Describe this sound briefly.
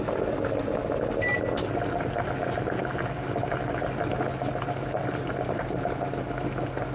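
Water boiling hard around whole potatoes in a stainless-steel pot under a glass lid on high heat.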